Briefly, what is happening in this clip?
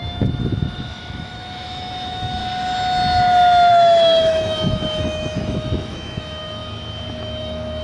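Electric ducted fan of a radio-controlled F-5E jet model, a Wicked 4800 motor with the stock fan on a 3S LiPo, whining steadily in flight. The model makes two passes.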